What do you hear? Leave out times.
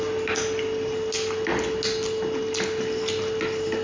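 Two people eating chow mein noodles with wooden chopsticks: scattered short slurps and sucking-in sounds, with light clicks of the chopsticks against the plates. A steady faint tone hums underneath.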